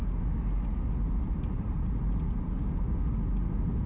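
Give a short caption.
Steady, loud cabin rumble of a Boeing 737 MAX 8 on low approach: its CFM LEAP-1B engines and the airflow over the fuselage, heard inside the cabin at a window seat over the wing.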